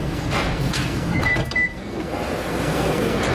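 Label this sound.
subway train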